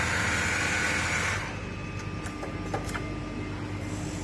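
Richpeace automatic single-head template sewing machine running and stitching. A higher whine lasts about the first second and a half, then the machine settles to a lower steady hum, with a few light clicks.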